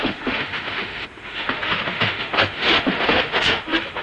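Irregular scuffling footsteps and knocks as people scramble over a wooden picket fence and hurry away, with a sharper knock about three and a half seconds in.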